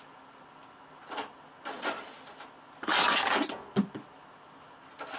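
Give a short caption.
A cat scrabbling and leaping: a few soft knocks and rustles.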